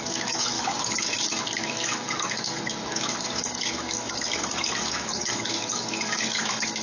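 Bubble wrap and plastic straws crinkling and crackling as they are handled, a steady stream of small, irregular crackles.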